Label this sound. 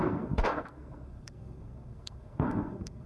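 revolver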